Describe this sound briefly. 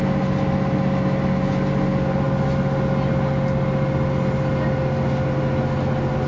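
MAN NG 262 articulated bus running steadily under way.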